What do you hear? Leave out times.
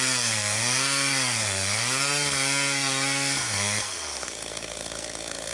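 McCulloch Pro Mac 55 two-stroke chainsaw cutting small spruce: the engine runs at full throttle, its pitch sagging again and again as the chain bites.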